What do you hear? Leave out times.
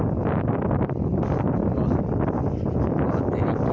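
Wind buffeting the phone's microphone in an open field: a loud, steady rush of noise that flickers constantly with the gusts.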